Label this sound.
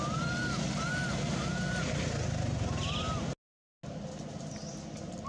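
baby monkey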